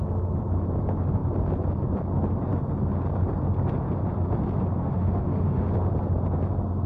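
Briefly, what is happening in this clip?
Small harbour ferry's engine running with a steady low drone as the boat crosses, with wind buffeting the microphone.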